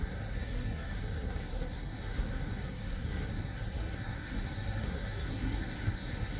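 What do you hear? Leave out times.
Car driving at motorway speed: a steady rumble of tyre, wind and engine noise.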